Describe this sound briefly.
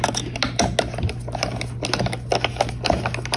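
A screw being driven into wood by hand with a screwdriver: a run of small, irregular clicks and creaks as the screwdriver turns and the screw threads bite through the board.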